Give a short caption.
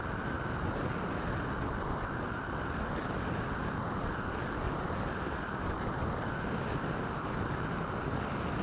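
Steady rush of wind and propeller noise from a Multiplex Twinstar RC model plane in flight, picked up by its onboard camera, with a faint wavering whine from its electric motors.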